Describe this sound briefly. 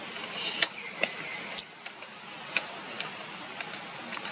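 Steady background hiss with scattered sharp clicks and ticks.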